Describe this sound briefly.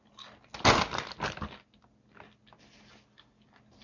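Someone eating pizza.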